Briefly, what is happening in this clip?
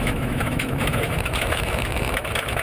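Cabin noise inside a Subaru WRX rally car at speed on a gravel forest stage: the engine running hard and rising and falling in pitch, under constant road roar and a stream of knocks and rattles through the shell. The car is running with its rear suspension broken.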